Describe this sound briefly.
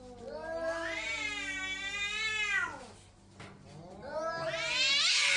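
Two domestic cats caterwauling at each other in a fighting standoff. They give long, drawn-out yowls that waver up and down in pitch.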